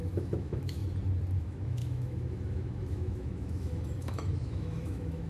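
Metal fork clinking lightly against a plate a few times while eating pizza, over a steady low hum.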